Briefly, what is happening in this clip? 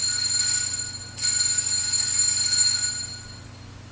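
Altar bell rung at the elevation of the consecrated host.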